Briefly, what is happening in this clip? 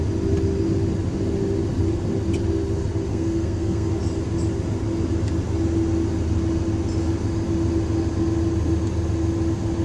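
Steady running rumble of a moving vehicle carrying the camera, a low hum with a steady drone above it and no break.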